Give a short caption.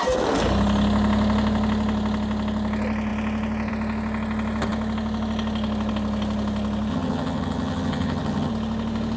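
Kubota BX compact tractor's three-cylinder diesel engine starting up and running at a steady speed.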